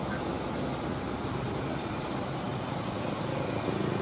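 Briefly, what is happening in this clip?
Hino 300 (Dutro) light dump truck's diesel engine pulling steadily under a load of sand, a loud low drone.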